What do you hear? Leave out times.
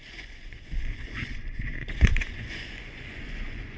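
Snowboard sliding and carving down a groomed run.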